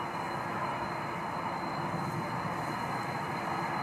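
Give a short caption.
Twin turbofan engines of a Boeing 767 freighter running at taxi power: a steady jet rumble with a thin, unbroken high whine.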